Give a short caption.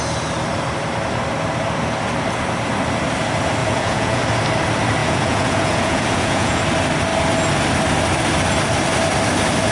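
Electric locomotive-hauled passenger train passing through a station.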